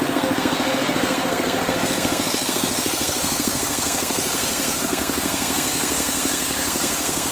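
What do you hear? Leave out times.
Single-cylinder diesel engine running steadily, driving a circular sawmill blade that rips through medang timber.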